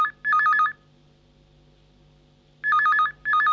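Telephone ringing with a double ring that warbles rapidly between two pitches: two short rings, a pause of about two seconds, then two more. It is an incoming call.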